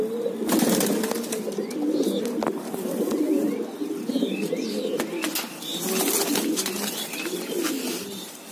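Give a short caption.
Several white domestic pigeons cooing over and over, steadily throughout, with a few short bursts of wing flapping.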